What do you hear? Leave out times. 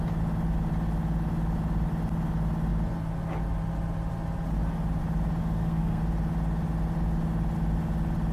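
Steady drone of a loaded semi truck's diesel engine and road noise, heard from inside the cab while cruising downhill on the highway.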